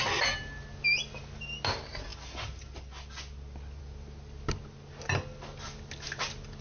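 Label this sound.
frying pan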